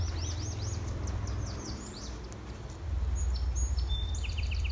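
Songbirds calling: a string of short arched chirps in the first second, then a fast trill of evenly repeated notes near the end, over a low rumble.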